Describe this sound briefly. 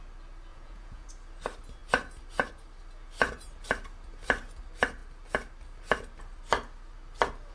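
Kitchen knife slicing a red bell pepper into thin strips on a wooden cutting board.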